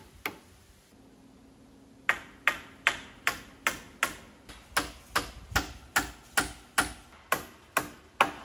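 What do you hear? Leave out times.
Hammer nailing into the wooden roof trusses: a few light taps to set a nail.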